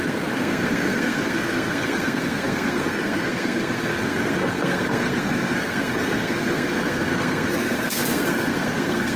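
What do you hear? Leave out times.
Steady whir of a kitchen range hood fan over a pot of broth simmering on the stove.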